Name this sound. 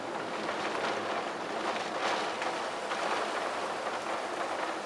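thunderstorm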